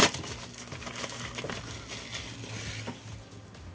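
Plastic shrink-wrap crinkling as it is peeled off a cardboard box by hand, with one loud crinkle just after the start, then quieter crackling.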